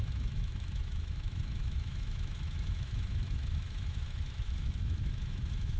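2011 Honda Civic Si's 2.0-litre four-cylinder engine idling through its aftermarket header and exhaust, a loud low rumble that eases near the end.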